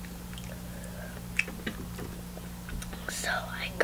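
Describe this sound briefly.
Instant noodles being chewed close to the microphone.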